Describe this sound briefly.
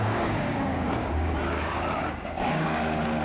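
Road traffic passing close by, engines of cars and trucks running.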